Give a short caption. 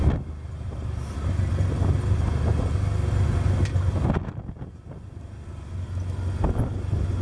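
Can-Am side-by-side UTV engine running as it drives down a rough dirt track, heard from inside the cab, with frequent knocks and rattles from the bumps.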